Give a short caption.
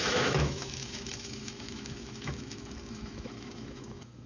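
Freshly spritzed pork ribs sizzling on the racks of a hot charcoal cabinet smoker.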